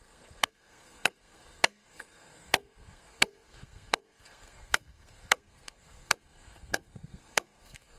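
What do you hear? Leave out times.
Machete chopping a notch into a felled log.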